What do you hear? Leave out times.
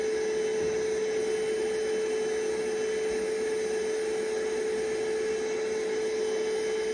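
Cordless shop vacuum in the 3D-printed Electron Smith VacOUT kit housing, switched on and running steadily: a constant motor whine over rushing air. It is loud, about 83 dB at two feet.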